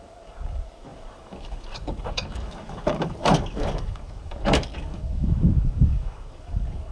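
A vehicle driving on a sandy dirt road: a steady low rumble, with several sharp knocks and rattles in the middle.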